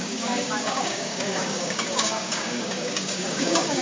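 Beef and mushrooms sizzling on a teppanyaki steel griddle, with a steady hiss. Metal spatulas scrape and click against the plate again and again as the chef turns the food.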